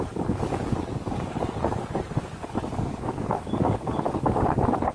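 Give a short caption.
Wind gusting over the microphone on the deck of a moving passenger ship at sea: an uneven rushing and buffeting that swells and drops.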